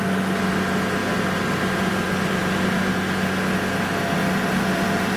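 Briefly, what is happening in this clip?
Ferry boat's engine running steadily under way, heard on board: a constant low drone with a steady hum that never changes in pitch.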